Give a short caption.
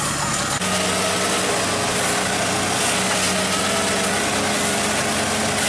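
Engines of a tracked rice cart stuck in mud and the harvester towing it by chain.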